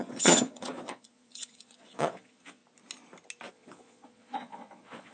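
Light metal clinks and clicks of handling: rubber oil-cooler hoses and their steel clamp being moved about on a wooden workbench, with the loudest clatter about half a second in and another at about two seconds.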